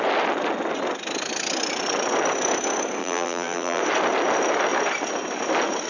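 Caterpillar D7 crawler bulldozer's diesel engine running with a dense, steady clatter. A thin high whine shifts in pitch about one and a half seconds in.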